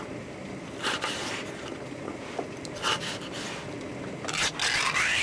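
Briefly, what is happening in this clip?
Food being handled and cut on a wooden cutting board: scattered knocks, clicks and light scrapes.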